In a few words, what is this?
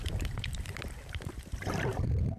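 underwater water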